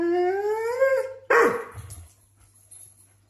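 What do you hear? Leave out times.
Greyhound rooing.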